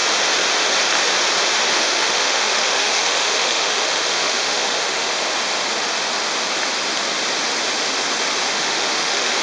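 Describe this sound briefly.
Steady rush of fast-flowing stream water, an even, unbroken hiss.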